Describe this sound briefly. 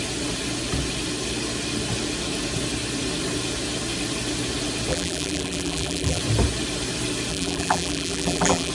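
Homemade french fries frying in a glass pot of oil, a steady sizzle. A few light knocks and clicks of items being moved about in a lower kitchen cabinet sound over it.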